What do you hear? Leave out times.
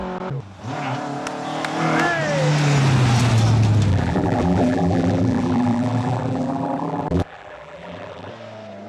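Rally saloon car driven hard on a tarmac stage: the engine revs up through the gears again and again, its pitch climbing and dropping with each shift. Several passes are cut together.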